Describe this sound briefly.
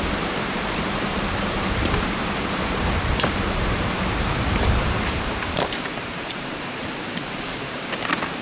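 Steady rush of a stream's flowing water, with scattered small clicks and knocks.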